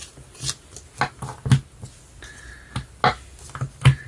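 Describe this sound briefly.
Paper pages being handled and shuffled in a ring-bound journal: soft rustles with a few light clicks and taps scattered through.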